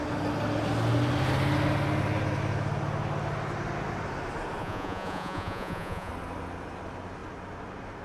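A motor vehicle drives past close by: its engine hum swells to a peak about a second in, then fades away over the next several seconds, over steady city street noise.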